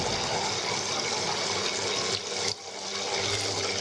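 Immersion blender running in a tall beaker, its motor whirring steadily as it churns and emulsifies an oil-and-vinegar dressing. The sound dips briefly a little past halfway, then picks up again.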